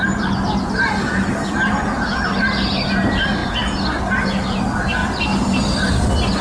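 Small birds chirping and singing, one of them repeating a short call every half-second or so, over a low steady hum.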